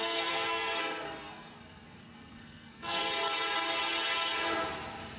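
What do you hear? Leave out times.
Diesel freight locomotive air horn sounding a series of blasts as the train approaches.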